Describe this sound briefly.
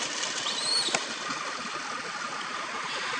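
Outdoor rushing hiss that swells and fades.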